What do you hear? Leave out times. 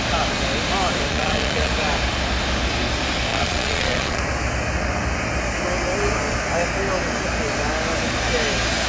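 Steady shipyard background noise: a continuous low rumble and hiss, with faint distant voices now and then.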